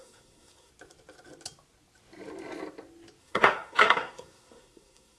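Hand-tool work at an electric motor's terminal box: a screwdriver loosening a wire's terminal screw, with a few light clicks and a short scraping rub, then two sharp clacks close together about three and a half seconds in as the tool and wire are handled.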